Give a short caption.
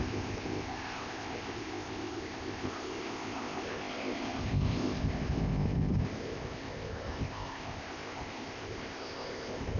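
Beach ambience: small waves washing on the shoreline and the scattered chatter of a crowd of beachgoers.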